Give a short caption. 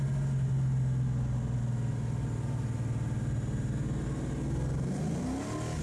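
The 390 cubic-inch S-code V8 of a 1967 Ford Mustang, heard from inside the cabin while driving.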